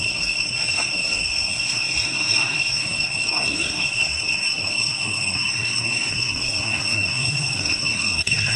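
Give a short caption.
Steady high-pitched insect drone, one unbroken buzzing tone with overtones, over a low outdoor rumble.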